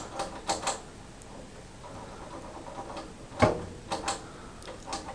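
Front-panel pushbutton switches on a vintage Hameg HM312-8 oscilloscope being pressed and released: a scattered series of sharp clicks, the loudest about three and a half seconds in. These are the switches whose dirty contacts are suspected of causing ghost traces.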